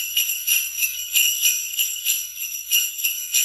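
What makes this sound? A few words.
sleigh bells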